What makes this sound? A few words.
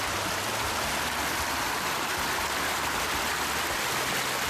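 stream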